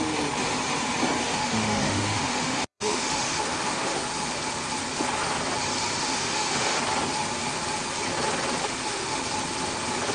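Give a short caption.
Band sawmill running, a steady machine hum and hiss with a constant whine.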